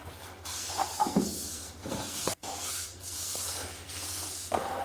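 Rustling and scraping as the pleated filter cartridge of a homemade cyclone vacuum is shaken and rubbed over its dust bin to knock off the dust caught on it.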